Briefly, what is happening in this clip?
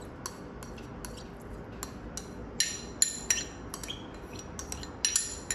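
Kimchi stew with tofu and enoki poured from a saucepan into a ceramic bowl, the liquid splashing softly.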